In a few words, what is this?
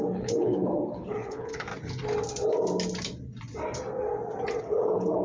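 dog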